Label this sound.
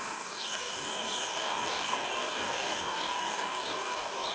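model steam train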